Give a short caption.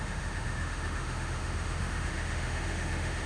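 1980 Mercedes 300SD's five-cylinder turbo diesel engine running steadily.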